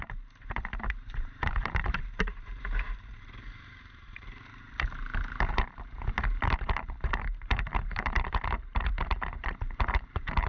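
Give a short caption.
Quad bike (ATV) being ridden over rough ground.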